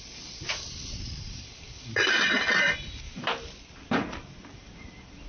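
Stainless steel cookware clattering: a metal pot lid set down on the pot with a ringing clang, and the gas grill's metal hood shut, followed by a couple of sharp knocks.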